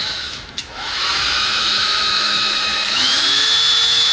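Hand-held blow dryer running: it dips out with a click a little under a second in, spins back up with a rising whine, then steps up to a higher pitch and louder airflow about three seconds in as it goes to its high setting.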